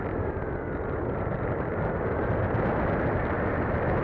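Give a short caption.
Onboard mini camera's microphone on a flying RC plane, filled with heavy wind rush and the plane's motor and propeller noise.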